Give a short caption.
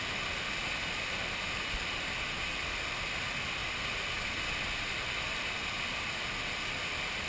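Water rushing steadily over a river weir and down its stepped fish pass, a constant even roar.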